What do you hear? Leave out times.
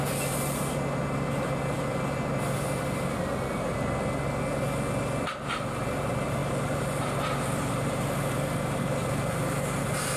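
Diesel bus engines running at idle, a steady hum, with buses moving in the bus station.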